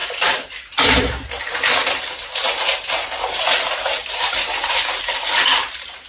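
Plastic packaging crinkling and rustling as a small aluminium part is unwrapped by hand. A few light clicks come first, then a steady crackle for about five seconds that dies away near the end.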